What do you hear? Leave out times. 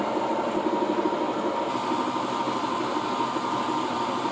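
Vertical milling machine running.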